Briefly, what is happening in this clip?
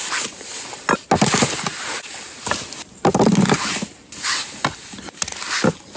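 Chopping on wood: a series of sharp knocks at uneven intervals, some heavier and longer than others.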